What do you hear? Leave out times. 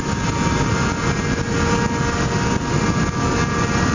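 Honda Hornet 250's four-cylinder engine running while the bike is ridden, a steady high-pitched engine note that holds nearly the same pitch, over wind and road noise.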